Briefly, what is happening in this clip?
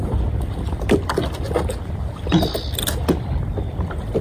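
Small boat rocking on the water: water slapping the hull with many irregular knocks and clicks over a steady low wind rumble.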